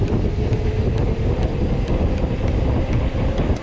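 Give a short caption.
Mountain bike riding at speed: a loud, steady rush of wind on the microphone and rolling tyres.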